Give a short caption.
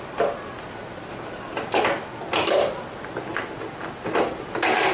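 Irregular light clicks and taps of a steel axle bolt and spacers being handled and worked into an electric scooter's wheel hub, about a dozen.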